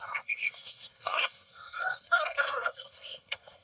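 Poultry calling: a handful of short, separate calls, one with a clear pitch about two seconds in.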